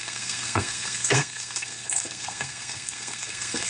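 Ground pork and green beans sizzling in a frying pan while being stirred with a wooden spatula, with two sharp knocks about half a second apart about a second in.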